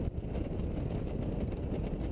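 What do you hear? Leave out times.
Alpine coaster sled on its steel tube rail.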